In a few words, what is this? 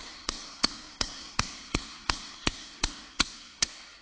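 hammer and chisel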